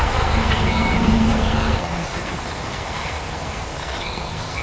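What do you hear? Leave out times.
A distant steam-hauled train running past.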